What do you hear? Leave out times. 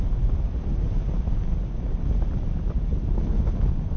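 Wind buffeting the microphone of a camera on a moving car: a steady low rumbling roar, with faint vehicle road noise beneath it.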